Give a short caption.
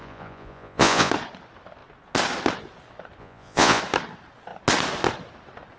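Aerial fireworks going off.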